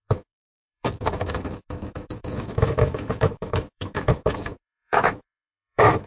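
Rustling and clicking of electrical wires being handled and pushed into the terminals of a small circuit breaker on a plastic fan base plate, with two sharper clicks near the end.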